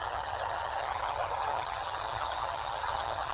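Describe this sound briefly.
Running water of a stream flowing steadily, an even rushing with a few brief louder moments.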